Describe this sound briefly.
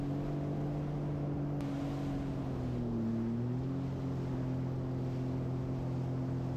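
Sea-Doo Fish Pro Trophy jet ski engine running at steady cruising speed, with water and wind rush.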